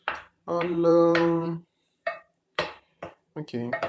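Wooden spoon stirring a thick chopped-mushroom mixture in a bowl, with short scrapes and knocks against the bowl. About a second in, a person's voice holds one steady note for about a second, louder than the stirring.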